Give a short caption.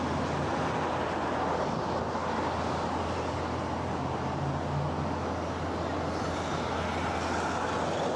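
Steady road traffic noise, a constant wash with a low hum under it.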